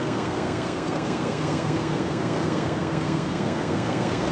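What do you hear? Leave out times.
Twin outboard engines of a Crevalle 33 CSF center console running past at speed, a steady low engine drone over the rush of water off the hull and wind on the microphone.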